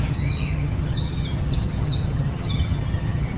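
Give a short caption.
Birds chirping and calling on and off over a steady low background rumble.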